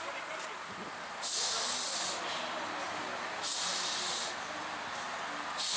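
Steam tank locomotive moving slowly, with loud hissing bursts of steam roughly every two seconds over a low steady rumble.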